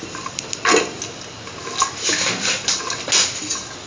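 A spoon stirring a watery mixture of split chickpeas in coconut milk in a pressure cooker pot, with a few sharp knocks and scrapes of the spoon against the pot. The strongest knocks come about a second in and a little after three seconds.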